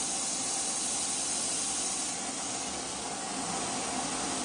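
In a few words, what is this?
extraction blower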